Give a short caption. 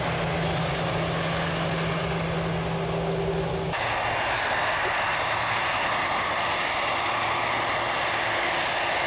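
Boeing 747-400 jet engines running as the four-engine airliner rolls on the ground, a loud steady jet sound.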